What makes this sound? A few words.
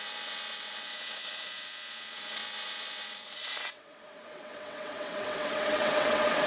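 welding arc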